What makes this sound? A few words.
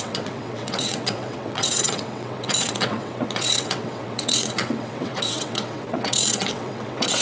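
ratchet wrench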